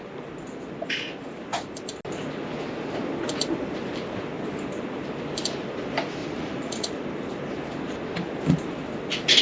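Scattered computer mouse and keyboard clicks, single sharp clicks a second or so apart with a small cluster near the end, over a faint steady room hiss.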